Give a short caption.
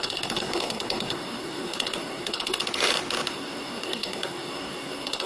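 Tapered tap turned by hand in a tap wrench, cutting threads into a pilot hole between a cylinder's aluminum casting and its sleeve: short bursts of rapid clicking and creaking with each turn.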